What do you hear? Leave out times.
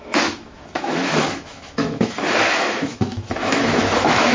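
Cardboard packaging scraping and rustling as the box insert is pulled open, with a few sharp snaps and clicks between.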